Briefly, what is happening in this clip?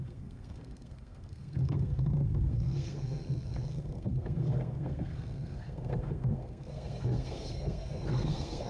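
Wind buffeting the microphone while water laps against a fishing kayak's hull, with a few short knocks now and then.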